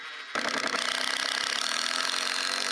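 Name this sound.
cordless drill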